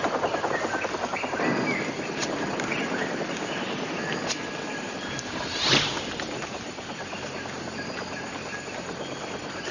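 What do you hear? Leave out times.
Outdoor ambience: a dense, steady wash of noise with scattered bird chirps.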